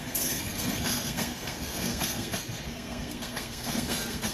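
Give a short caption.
LHB passenger coaches of an Indian Railways express running past at speed: a continuous loud rumble of steel wheels on the rails, with rapid clicking as the wheels cross rail joints.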